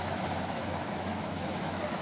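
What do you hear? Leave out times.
Daedong crawler rice combine harvester running steadily in the paddy: its diesel engine and harvesting machinery make a constant drone with an even low pulse.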